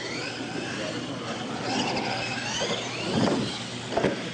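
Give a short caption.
Electric RC monster trucks racing on a concrete floor, their motors whining and rising and falling in pitch with the throttle.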